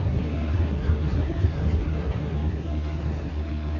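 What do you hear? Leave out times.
Chinese-built ZCU-20 diesel locomotive running as it comes slowly into the station, a steady low engine rumble.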